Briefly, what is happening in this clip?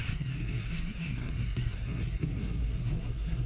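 Wind rushing over the microphone, with the train of Shambhala, a Bolliger & Mabillard hyper coaster, running at speed along its steel track.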